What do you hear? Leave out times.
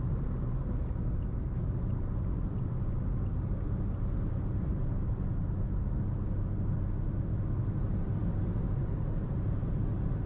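A 2020 Fiat Egea (Tipo) hatchback with a 1.6 diesel engine cruising at motorway speed: a steady low rumble of engine and tyres on the road with a faint constant drone.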